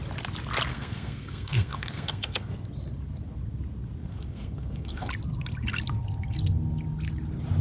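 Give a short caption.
Irregular crackles, squelches and small wet splashes of shallow muddy water and wet soil being worked through by hand, with a low steady hum underneath.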